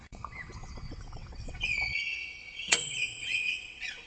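Birds chirping and twittering in high, wavering calls, with a run of faint light clicks before them and a sharp click about three seconds in.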